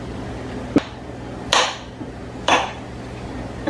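Three sharp knocks, about a second apart, as pieces of chilled butter are broken off and put into a small plastic food processor bowl of flour.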